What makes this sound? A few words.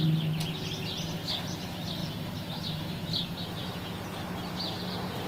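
bird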